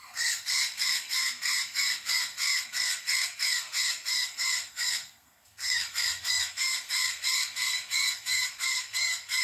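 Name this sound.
parrot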